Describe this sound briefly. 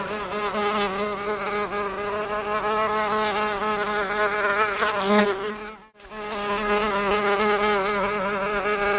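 Houseflies buzzing.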